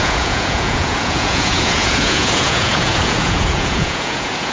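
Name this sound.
ocean waves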